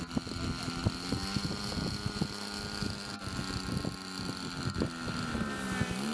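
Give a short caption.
Radio-controlled model airplane's motor and propeller running at a steady low throttle as it taxis on grass.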